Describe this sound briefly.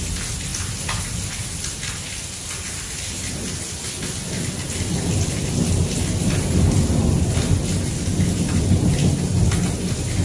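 Steady rain hissing on nearby surfaces, with low rumbles of distant thunder swelling and fading several times.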